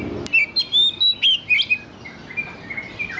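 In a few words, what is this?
magpie-robin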